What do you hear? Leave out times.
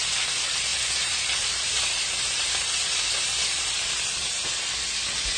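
Blackened chicken thighs frying in oil in a pan, sizzling steadily.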